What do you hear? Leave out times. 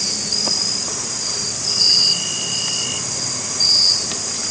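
Chorus of crickets and other insects.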